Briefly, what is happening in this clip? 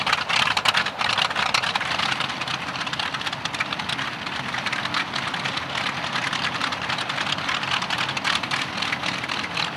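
The two Bristol Hercules 14-cylinder sleeve-valve radial engines of a Bristol Freighter run together with their propellers as the aircraft taxis.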